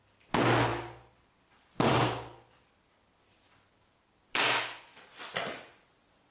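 A cane hitting padded strike shields: three loud separate smacks, the second about a second and a half after the first and the third about two and a half seconds later, each ringing off in the hall. A fainter knock follows shortly after the last one.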